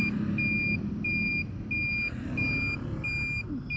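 A turn-signal beeper sounding steady, evenly spaced high beeps, about three every two seconds, with its indicator on for a U-turn. Under it is the low rumble of the engine and the surrounding traffic.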